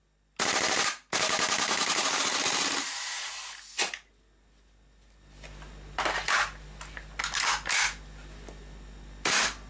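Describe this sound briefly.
WE SMG-8 gas-blowback airsoft submachine gun firing in strings of rapid sharp shots with short pauses between them.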